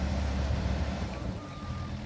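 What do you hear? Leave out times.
Kobelco SK50 mini excavator's diesel engine running steadily.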